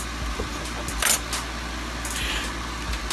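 Steady low hum with one sharp click a little under one and a half seconds in, and a few faint ticks around it.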